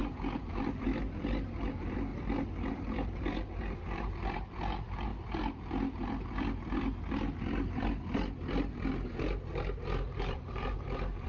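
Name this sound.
tractor engine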